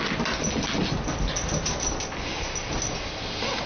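Repeated sniffing and breathing into a cotton T-shirt held over the nose and mouth, in short, uneven snuffles that thin out in the second half.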